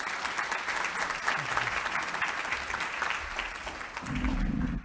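Audience applauding: a dense patter of many hands clapping that stops about five seconds in.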